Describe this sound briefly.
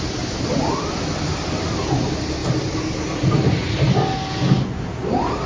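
Mazak Variaxis i-700T's two-pallet changer cycling.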